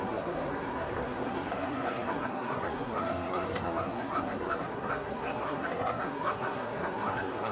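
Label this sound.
birds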